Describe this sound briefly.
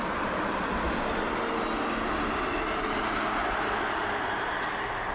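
Boeing 777 jet engines running at taxi power.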